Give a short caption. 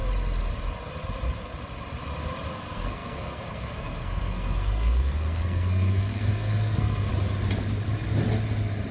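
Dump truck's diesel engine running, its note rising and falling, as the hydraulic tipper bed raises and the load of dirt slides out.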